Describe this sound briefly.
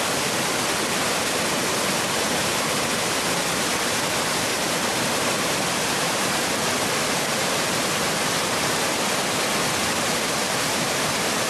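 Small waterfall and the cascading stream below it, water pouring and splashing over rocks in a steady, even rush that is bright and hissy with little deep rumble.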